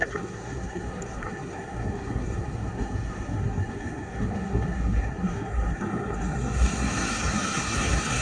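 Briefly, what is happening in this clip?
Scuba diver breathing through a regulator underwater.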